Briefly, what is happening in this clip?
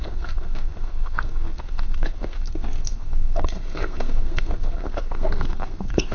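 A person chewing soft, sticky glutinous yellow-millet rice balls in brown sugar syrup close to the microphone, with many small mouth clicks and smacks throughout.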